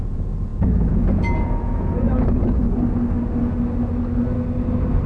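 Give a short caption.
Truck engine idling, heard inside the cab.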